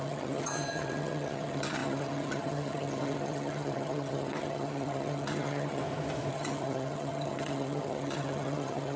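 Rice vadas deep-frying in hot oil with a steady sizzle, and a few light clicks of a wire spider strainer against the pan as they are lifted out.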